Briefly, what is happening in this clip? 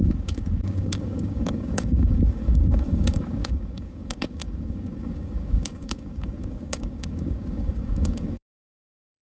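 Campfire crackling.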